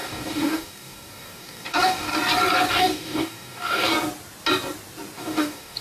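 Stainless-steel perforated skimmer scraping and clinking in a nonstick frying pan of hot ghee as fried almond slivers are scooped out and set on a steel plate, in several short bursts with a brief metallic ring.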